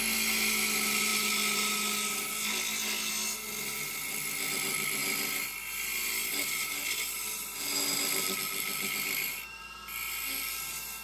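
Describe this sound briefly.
WEN wood lathe running with a skew chisel cutting a spinning wooden blank.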